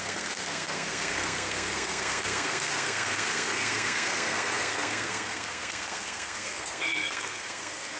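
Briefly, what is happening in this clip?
Heavy rain falling, a steady hiss dotted with many single drops ticking.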